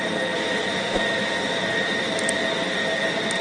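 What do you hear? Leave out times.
Electric meat band saw running steadily, its motor and blade giving a constant hum with a high whine, as a block of pork is cut.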